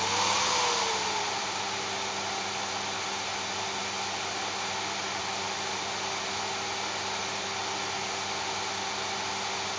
Sound effects > Objects / House appliances
250726 - Vacuum cleaner - Philips PowerPro 7000 series - Vacuum cleaner 1m away lowest setting (focus on all elements)
MKE600, cleaner, FR-AV2, Powerpro, Tascam, Shotgun-mic, Shotgun-microphone, aspirateur, vacuum, 7000, Hypercardioid, vacuum-cleaner, Vacum, Powerpro-7000-series, MKE-600, Single-mic-mono, Sennheiser